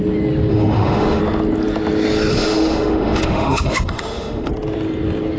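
A hooked sheepshead being scooped into a landing net beside a kayak: splashing about two seconds in, then two sharp knocks of the net's frame just before the middle, over a steady engine drone.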